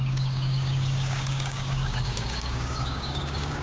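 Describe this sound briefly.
A flock of birds calling and chirping faintly over a steady low hum.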